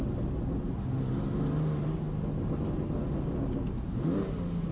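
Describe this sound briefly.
BMW M3 F80's twin-turbo straight-six with an M Performance exhaust, driving.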